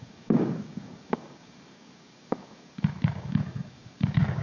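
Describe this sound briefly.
Finale of 1.3G display fireworks: aerial shells of 3 inches and under bursting in rapid, irregular succession. Each sharp bang trails off in an echo, and they come in clusters with a couple of short lulls between them.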